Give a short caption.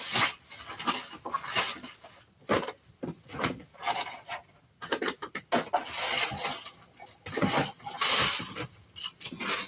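Rummaging and rustling through papers and bags, in irregular bursts of crinkling and handling noise with short pauses between.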